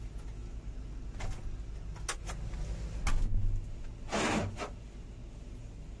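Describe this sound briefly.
Heard from inside a Volvo EC350DL excavator's cab while it is washed down with a water hose.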